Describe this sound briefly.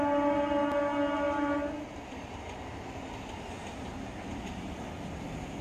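Indian Railways electric multiple unit local train running past with a steady rumble and wheel clatter on the rails.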